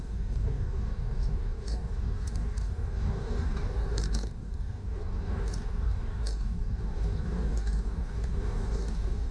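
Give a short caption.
Loud, steady wind rush and road rumble on the GoPro's microphone of a racing bicycle at speed, with frequent short clicks and rattles.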